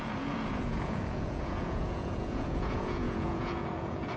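Motorcycle engines running as dirt bikes ride through street traffic, their pitch wavering slightly over a low rumble.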